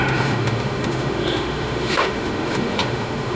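A few light clicks and taps of a metal compression fitting being handled against a CPU water block, with one sharp click about two seconds in.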